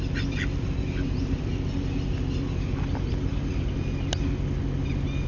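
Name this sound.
duck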